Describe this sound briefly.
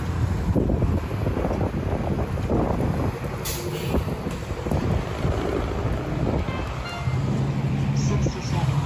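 Road traffic passing with a loud, steady engine drone. A New Flyer XD40 Xcelsior diesel transit bus pulls up.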